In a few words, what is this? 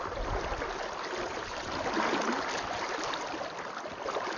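river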